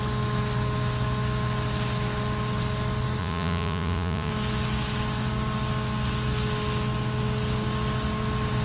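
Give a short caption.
Claas Lexion 430 combine harvester running under load while threshing rapeseed: a steady diesel drone with several constant whining tones.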